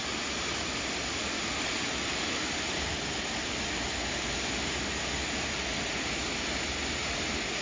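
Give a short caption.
Whitewater pouring over The Sinks waterfall on the Little River: a loud, steady rush of churning water.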